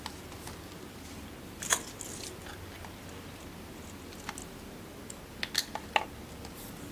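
A few sharp clicks and crackles, bunched about one and a half seconds in and again around five and a half seconds in, over a steady low hum.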